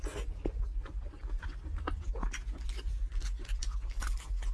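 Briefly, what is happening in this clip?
Close-miked eating sounds: crunching bites and chewing of a golden fried roll, with hands tearing braised pork, heard as many sharp crackles throughout.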